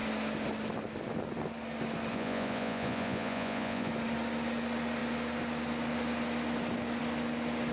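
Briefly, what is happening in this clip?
Wheel loader's diesel engine running steadily close by, a constant drone over noise.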